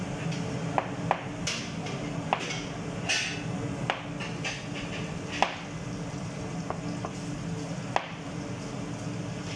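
Large kitchen knife chopping cooked chicken on a plastic cutting board: irregular knocks of the blade striking the board, about one a second.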